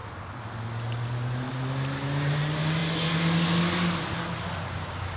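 Engine of a passing motor vehicle, its pitch rising steadily and loudest about three to four seconds in, then fading.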